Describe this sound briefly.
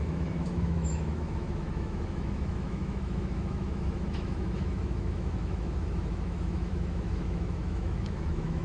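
Cummins B6.7N natural-gas engine of a Grande West Vicinity transit bus, heard from inside the rear of the cabin, pulling the bus along through its Voith four-speed automatic.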